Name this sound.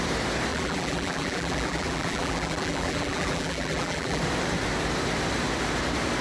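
noise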